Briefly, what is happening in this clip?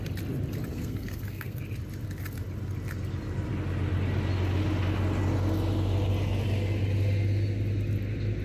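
A motor vehicle passing by.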